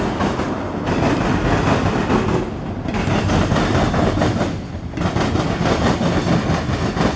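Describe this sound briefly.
Freight cars of a passing mixed freight train rolling by close at hand: a steady loud rumble with wheels clacking over rail joints.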